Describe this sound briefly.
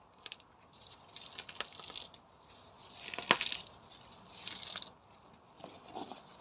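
Weeds being pulled by a gloved hand from among gravel pebbles: crunching and rustling in irregular bursts.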